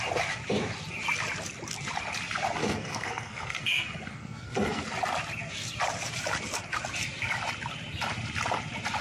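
Shallow water splashing and sloshing around wading legs in a flooded rice paddy, with a few sharper splashes between.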